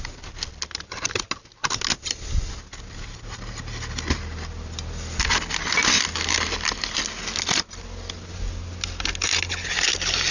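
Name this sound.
plastic bag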